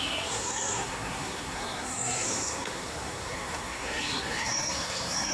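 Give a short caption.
Songbirds chirping and calling, many short high notes, over a steady background hiss of outdoor ambience.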